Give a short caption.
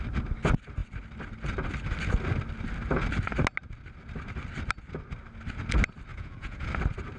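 Rigid inflatable speedboat under way on choppy water: a dense rushing noise with many sharp knocks as the hull slams into the waves, over the steady drone of its twin 350 hp Yamaha V8 four-stroke outboards.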